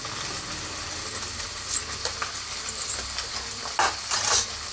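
Tomato-onion masala simmering in a kadhai, a low steady bubbling with a few soft spatters and one sharp pop about four seconds in.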